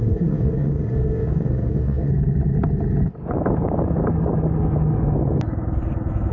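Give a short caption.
TVS XL100 moped's small single-cylinder four-stroke engine running.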